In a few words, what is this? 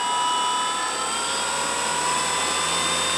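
electric motor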